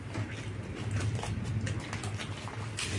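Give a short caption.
Close-miked chewing and mouth noises of people eating, with crinkling of an egg roll's paper wrapper, over a steady low hum.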